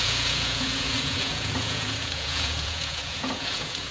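Semolina batter sandwich sizzling on a hot non-stick tawa just after being flipped, the sizzle slowly fading. About four seconds in, a plastic spatula scrapes and taps on the pan, gathering stray batter.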